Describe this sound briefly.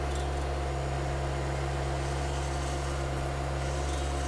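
Compact tractor-loader-backhoe's engine running steadily at a constant speed close by.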